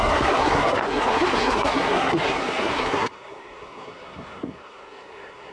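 A wooden flat-bottomed river boat being rowed: rushing water and wind on the microphone, with a knock about half a second in. It cuts off suddenly a little over two and a half seconds in to a much quieter background with faint rustles.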